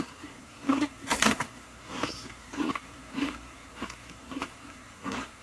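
Chewing a whole Oreo cookie with popping-candy cream filling: faint, regular crunching chews about every two-thirds of a second, loudest about one and a half seconds in.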